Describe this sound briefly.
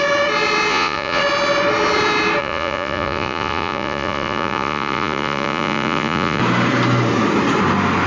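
German fire engines pulling out on an emergency run under sirens.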